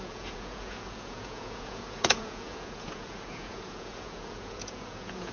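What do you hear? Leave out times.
Honeybees buzzing steadily around an opened hive.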